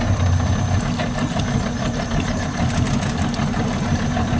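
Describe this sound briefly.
Steady low rumble of an idling motor engine, running evenly throughout.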